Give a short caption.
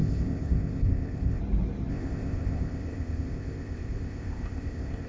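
Car driving slowly, a steady low road and engine rumble heard from inside the cabin.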